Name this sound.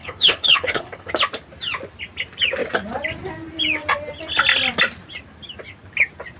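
chicken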